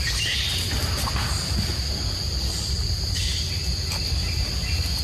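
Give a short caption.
Steady, high-pitched drone of insects in the surrounding vegetation, with a few short chirping calls over it and a low rumble underneath.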